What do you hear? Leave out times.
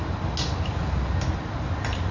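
A metal spoon clinking and scraping against stainless steel bowls while eating: a dozen or so sharp, irregular clicks.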